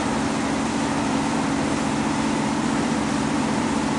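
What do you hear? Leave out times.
A machine running steadily and loudly: a constant low hum with a hiss over it, unchanging throughout.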